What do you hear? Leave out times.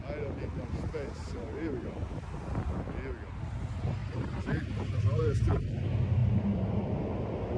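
City street traffic with wind buffeting the microphone.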